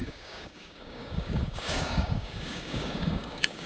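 Wind buffeting the microphone in irregular gusts, a low rumble, with one sharp tick near the end.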